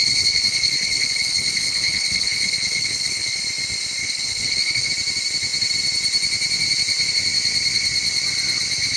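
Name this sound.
insects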